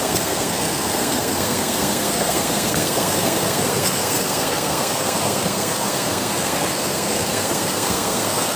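Steady rush of river water flowing among large boulders, an even hiss and rumble without any break.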